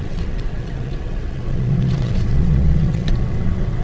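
Car's engine and road rumble heard from inside the cabin as the car pulls away and speeds up, the low engine note growing louder a little before halfway through.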